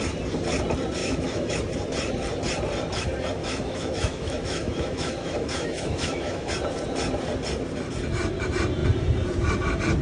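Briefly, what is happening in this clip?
Hand rasp scraping back and forth over a wooden gunstock in quick repeated strokes, shaping the grip.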